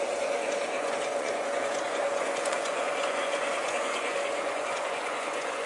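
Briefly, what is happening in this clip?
G-scale model freight train running past on garden-railway track: the locomotive's electric motor and gears hum steadily while the wheels roll and tick over the rails, fading slowly as the train moves away.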